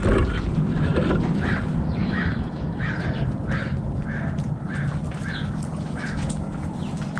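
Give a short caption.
Domestic hens clucking.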